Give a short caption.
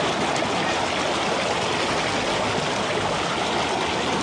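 Shallow rocky river flowing over stones: a steady rush of running water.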